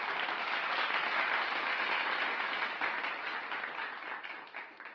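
Audience applause, a dense patter of many hands clapping that holds steady and then fades away near the end.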